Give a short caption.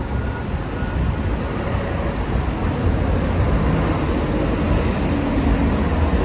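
City street traffic: a steady low rumble of passing cars and buses, engines and tyres.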